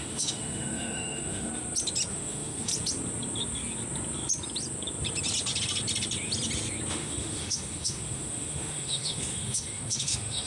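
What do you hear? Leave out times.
Male olive-backed sunbird (sogon) calling in a cage: bursts of sharp chirps and rapid twitters, repeated again and again, over a steady high-pitched tone.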